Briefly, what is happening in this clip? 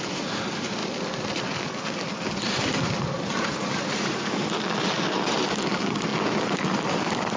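Footsteps crunching through deep snow.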